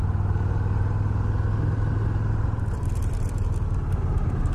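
2009 Buell 1125R's liquid-cooled V-twin running at a steady, unchanging engine speed while the bike cruises, mixed with wind noise. A run of short sharp crackles comes in over the last two seconds.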